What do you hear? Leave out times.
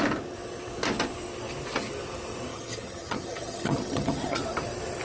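Clicks and knocks of a screen door's latch and frame as the door is unlatched and pushed open.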